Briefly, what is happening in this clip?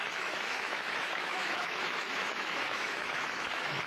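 Audience applauding steadily.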